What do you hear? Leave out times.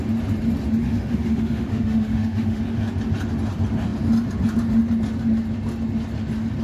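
Bangladesh Railway intercity passenger coaches rolling past, a steady rumble of wheels on the rails.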